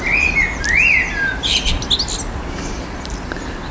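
A bird calling: a few whistled notes in the first second and a half, one of them rising and falling, then a quick run of high chirps about two seconds in, over a steady low background rumble.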